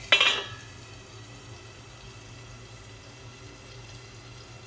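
A stainless-steel lid set down on a frying pan with one clank that rings briefly, about half a second in. Then the food cooks quietly under the lid with a faint, steady low hiss.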